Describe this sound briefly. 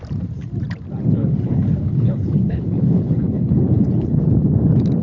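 Wind buffeting the microphone over choppy lake water slapping around a fishing boat, a steady rough rumble with a few small clicks.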